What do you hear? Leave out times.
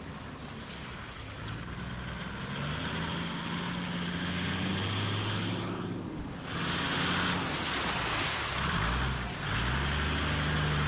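Toyota Land Cruiser 4WD engines revving up and easing off several times, the engine note rising and falling, as they push through deep mud and water. Muddy water splashes and sloshes around the tyres.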